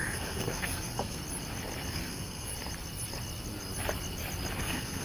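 Crickets chirping in a high, rapid, even pulse, with a few soft clicks.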